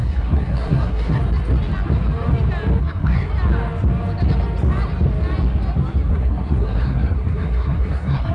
Altstadt, Erfurt, Deutschland - Carnival Procession
A typical procession during the festivities of carnival. Moderator announces the order of associations passing. Binaural recording.
Thüringen, Deutschland, Europe, 19 February, 11:00